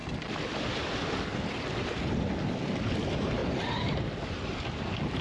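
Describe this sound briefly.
Wind buffeting the microphone: a steady, rushing noise.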